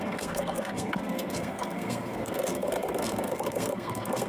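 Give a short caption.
Chef's knife cutting green onions into thin strips on a plastic cutting board: a quick, dense run of small clicks and taps of the blade through the stalks and on the board, with two louder knocks early on.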